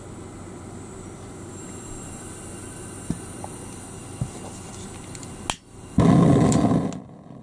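Gas hissing steadily out of a propane burner fed from a cassette gas can through a hose, the hose being purged before lighting. About five and a half seconds in there is a sharp click, then the burner lights with a loud rush lasting about a second.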